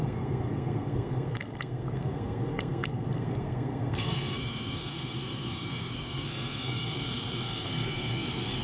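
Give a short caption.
Small water-circulation pump and ultrasonic bath running together: a steady low hum under a high, many-toned whine.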